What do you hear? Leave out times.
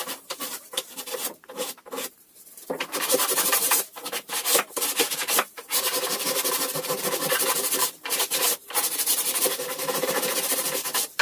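A small pad being rubbed by hand over carved teak wood, applying polish in short scrubbing strokes. Faint rough rubbing that comes and goes.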